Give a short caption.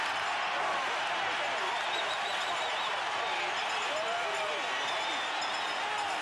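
Stadium crowd noise: a steady roar of many voices shouting together, with a few single yells rising out of it now and then.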